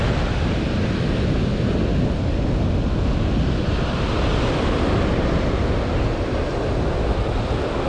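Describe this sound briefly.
Small surf breaking and washing up a sandy beach in a steady wash of noise, with wind buffeting the microphone.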